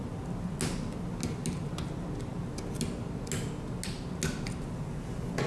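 A handful of light, sharp clicks and taps at irregular intervals, as fingers unclip a flex-cable press-fit connector inside an opened Google Pixel 4 smartphone.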